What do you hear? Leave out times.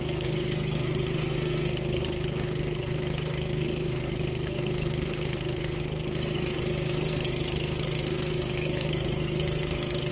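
Small engine of a boom lift idling steadily.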